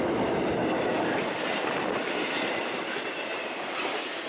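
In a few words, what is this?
freight train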